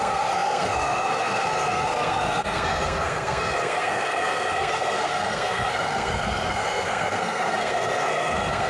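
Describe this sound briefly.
Hand-held propane torch on a 1 lb propane cylinder burning with a steady, unbroken hiss of flame as it chars the surface of a wood carving.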